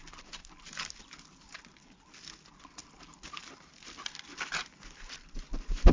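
African wild dogs sniffing and stepping around a GoPro on the ground: a run of small crackles and rustles of dry leaves and soil right at the microphone. In the last half-second come a few loud, deep knocks as a dog's muzzle bumps and mouths the camera.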